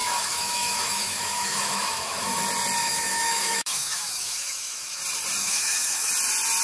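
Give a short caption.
Handheld electric circular saw running and cutting through a thick hardwood slab, a steady high whine over the noise of the blade in the wood.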